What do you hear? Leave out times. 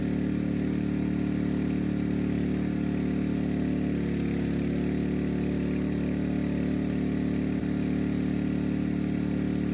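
Small engine-driven pump running steadily at one speed while jetting a well.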